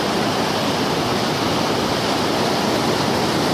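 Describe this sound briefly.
Shallow river water rushing over and around large boulders in white rapids.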